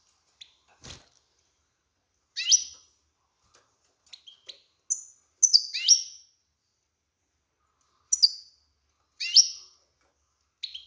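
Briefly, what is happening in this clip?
Female European goldfinch calling.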